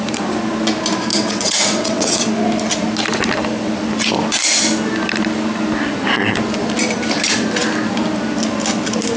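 Scattered light clicks and taps of hands handling a plastic straw and a pair of scissors, getting ready to cut the straw in half, over a low steady hum.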